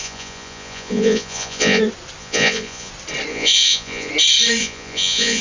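A run of about eight faint, short voice-like sounds, each under half a second, coming roughly every half second to a second.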